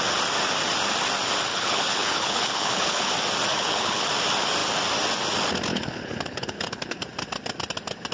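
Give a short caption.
1918 Gnome rotary aircraft engine running on a test stand with its propeller turning, a loud rapid firing.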